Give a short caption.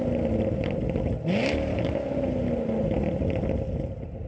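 2014 Chevrolet Corvette Stingray's 6.2-litre LT1 V8 idling and revved again and again through its quad exhaust. Each blip rises quickly in pitch and falls back to idle, about eleven in all.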